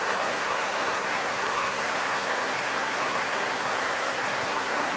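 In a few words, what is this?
rain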